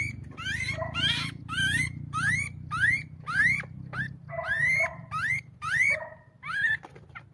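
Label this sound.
bird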